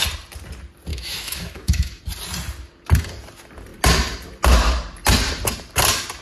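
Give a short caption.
Stiletto heels stamping on and crushing a plastic toy car: an irregular string of sharp plastic cracks and crunches mixed with heavier heel thuds, some coming in quick clusters.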